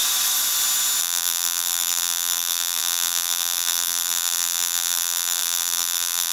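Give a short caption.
Roctech RC5X5S CNC router spindle running steadily while machining an oak shelf, a high-pitched whine with several held tones.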